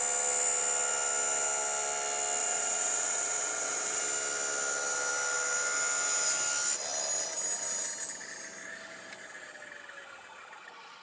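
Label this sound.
table saw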